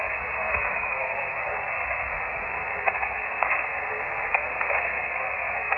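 Elecraft KX2 transceiver receiving single sideband on 20 metres: a steady hiss of band noise with no treble above the voice range, and a weak distant voice faintly audible under the static. The signal is barely readable, a 3-3 report.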